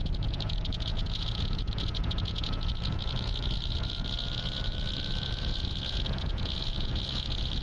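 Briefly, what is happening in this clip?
Ride noise from a camera mounted on a moving maxi-scooter: wind rush and engine drone.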